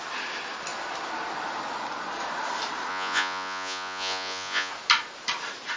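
Staffordshire bull terrier snuffling at and chewing a dried pig's ear: a soft rushing noise, then a run of sharp crunching clicks in the second half.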